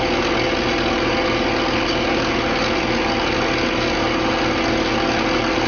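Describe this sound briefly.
Metal lathe running under load with a steady pitched whine.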